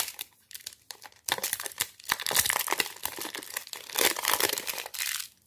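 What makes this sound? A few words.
candy wrapper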